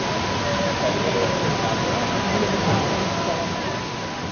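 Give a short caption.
Open-air athletics stadium ambience: a steady hiss with faint, distant voices of onlookers and a thin, steady high tone underneath.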